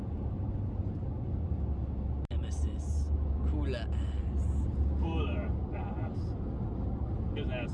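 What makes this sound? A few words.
car interior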